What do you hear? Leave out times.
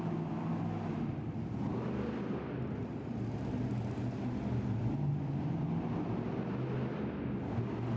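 Monster truck engines running hard and revving, the sound swelling and easing again several times as the trucks drive and jump.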